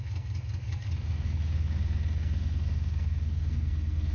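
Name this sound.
truck engine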